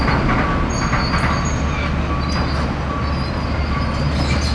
another area of Poznan that is heavily under construction. here a viaduct being rebuilt. an excavator rumbling across the construction area, whizzing and squeaking along.